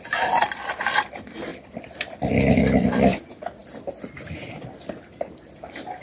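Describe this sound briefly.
Alabai (Central Asian Shepherd) puppies eating from bowls: scattered wet clicks of licking and chewing, with bowls knocking against the floor.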